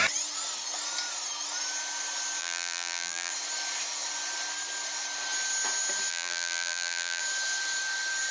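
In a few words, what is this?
vacuum cleaner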